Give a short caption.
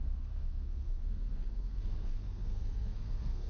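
Inside a moving car's cabin: a steady, loud low rumble of engine and road noise while driving.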